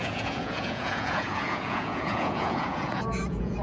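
Jet noise from two jet aircraft flying past, a loud steady rush that cuts off suddenly about two and a half seconds in, giving way to a low rumble.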